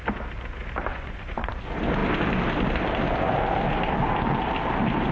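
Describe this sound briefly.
Heavy rain pouring down.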